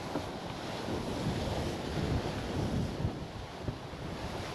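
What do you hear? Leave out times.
Wind buffeting the microphone and rough sea rushing and breaking along a sailing yacht's hull as she drives through heavy swell.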